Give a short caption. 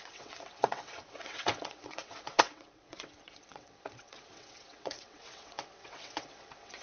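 Raw chicken pieces being handled and turned by hand in a plastic tub, with irregular wet slaps and knocks.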